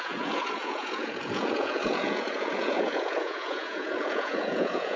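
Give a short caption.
Turbocharged tractor diesel engine working under load as it drags a disc harrow through ploughed soil.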